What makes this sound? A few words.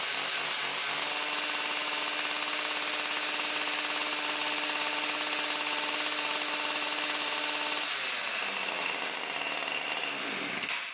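string trimmer engine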